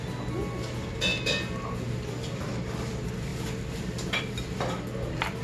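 Metal chopsticks clinking against dishes now and then, about six short clinks, over a steady low hum of the restaurant.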